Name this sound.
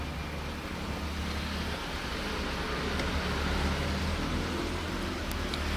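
hum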